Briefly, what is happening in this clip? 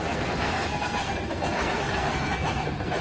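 Freight train of covered hopper cars rolling past, steel wheels clacking on the rails.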